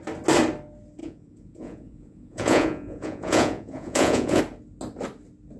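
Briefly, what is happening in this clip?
SuperMicro server's metal top cover being set on the chassis and slid shut: a series of irregular metal clunks, scrapes and rattles, some with a short metallic ring.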